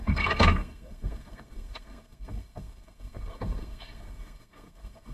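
Handling noise close to the microphone: a loud scraping rustle in the first second, then irregular knocks and rubbing as gear and clothing brush against it.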